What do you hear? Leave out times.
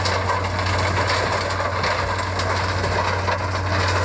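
Ultra T1500 tracked trommel screen running: soil and stones tumbling and rattling in the rotating mesh drum in a dense clatter of small knocks, over a steady low engine hum.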